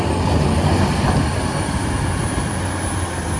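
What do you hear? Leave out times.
Large Caterpillar hydraulic excavator digging rock: its diesel engine runs steadily under load with a deep hum.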